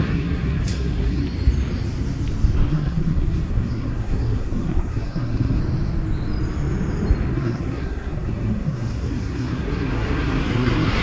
Brands Hatch GP Circuit, West Kingsdown, Longfield, UK - british superbikes 2003 ... superbikes ...
british superbikes 2003 ... superbikes free practice ... one point stereo mic to minidisk ...